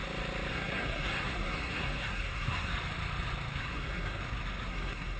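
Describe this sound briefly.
A motor vehicle running steadily.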